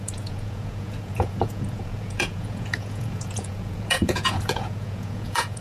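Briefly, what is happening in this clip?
A metal spoon clinking against a glass baking dish as a raw chicken leg is handled and turned in its marinade.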